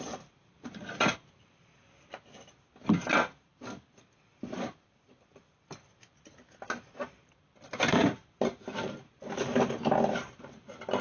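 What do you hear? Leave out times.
Hard plastic and metal parts of dismantled electrical switchgear and circuit boards being handled on a workbench: irregular clicks, knocks and clatter.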